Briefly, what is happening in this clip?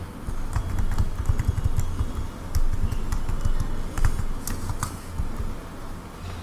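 Computer keyboard keys pressed in short, irregular runs of clacks as code is edited, over a low steady hum.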